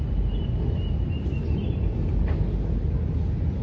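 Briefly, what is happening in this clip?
Steady low outdoor rumble with an animal calling over it.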